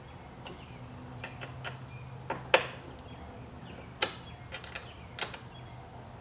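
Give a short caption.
Allen wrench turning and being re-seated on a bracket screw of an aluminium bed-slide rail, hand-tightening it: irregular sharp metallic clicks and taps, about a dozen, over a low steady hum.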